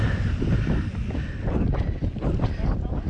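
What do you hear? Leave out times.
Electric mountain bike riding fast down a dirt trail: wind buffeting the microphone over the rumble of knobby tyres on dirt.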